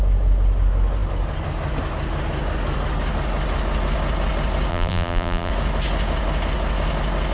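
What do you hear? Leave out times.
Mercedes-Benz SK 2629 tipper truck's diesel engine idling with a steady low rumble.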